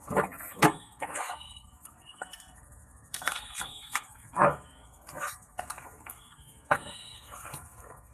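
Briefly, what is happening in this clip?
Unboxing handling noise: scattered rustles, clicks and light knocks of cardboard and plastic packaging as a toy RC rock crawler and its remote are lifted out of their box and set on a table.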